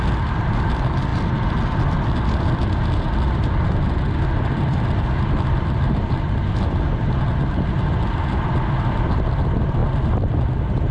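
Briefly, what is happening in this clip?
Steady wind rush on a GoPro microphone while riding a road bike at speed, with tyre and road noise underneath and no letup.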